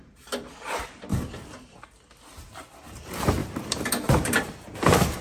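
Ford Capri door being unlatched with its release lever and pushed open: a series of clunks and knocks, with some scraping as the door meets cardboard.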